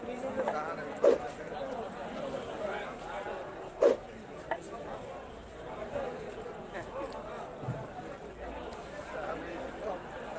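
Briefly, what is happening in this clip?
Indistinct voices chattering in the background.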